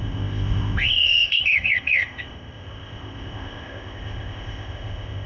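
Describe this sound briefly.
Orange-headed thrush singing.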